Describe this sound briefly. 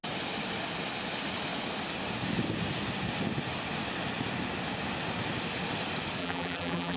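Steady rushing water of the small man-made waterfalls at Wadi El-Rayan, cascading over a rocky weir between an upper and a lower lake.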